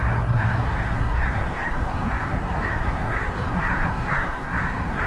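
A bird calling over and over in a fast run of short calls, about two a second, which stops near the end, over a low steady hum of city traffic.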